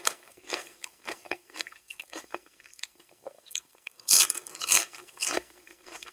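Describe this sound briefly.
Close-miked eating of sauced chicken wings and celery with dip: wet chewing, biting and crunching.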